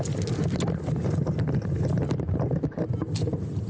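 Wind rumbling on the camera microphone, with scattered clicks and knocks from gear being handled on the gravel.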